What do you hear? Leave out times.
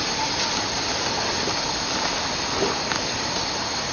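Steady rural background of insects calling, with a few faint short rustles and ticks from paper banknotes being counted by hand.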